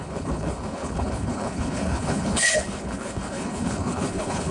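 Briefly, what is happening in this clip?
Narrow-gauge steam locomotive's whistle.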